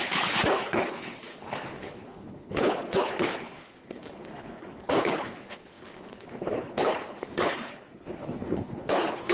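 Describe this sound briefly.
Fireworks going off.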